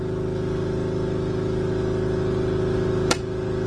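Piston air compressor running with a steady low hum, slowly growing louder, as it builds pressure back up after the die grinder has drawn air. A single sharp knock about three seconds in.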